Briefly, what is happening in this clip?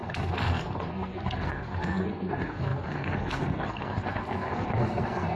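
Fish curry simmering in a clay pot while a steel spoon stirs it: steady bubbling and sloshing of the liquid, with a few sharp clinks of the spoon against the pot.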